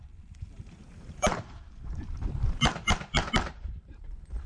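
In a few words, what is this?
pistol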